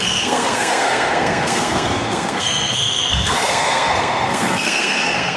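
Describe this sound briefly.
A squash rally: the ball is struck by the racquets and smacks off the walls and wooden floor again and again, with short high squeaks from court shoes on the wooden floor.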